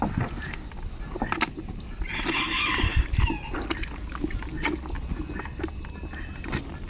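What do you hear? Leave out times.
A calf sucking and slurping milk from a plastic bucket while sucking on a person's fingers, making many small wet sucking clicks and knocks: a calf being taught to drink from a bucket instead of a bottle teat. Chickens can be heard faintly in the background.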